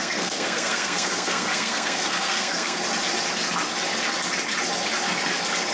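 Bathtub tap running, its stream pouring into a tub already part full of water: a steady splashing rush as the tub fills.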